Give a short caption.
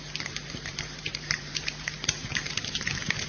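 A crowd of people imitating rain with their hands: a dense patter of finger snaps and claps that swells steadily from light dripping to a heavy downpour.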